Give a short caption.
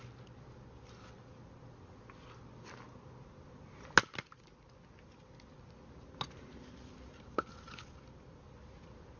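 Hatchet chopping wood on a chopping block.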